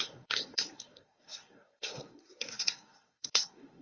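Pen writing on origami paper: a run of faint, short scratchy strokes at an irregular pace, with light paper handling.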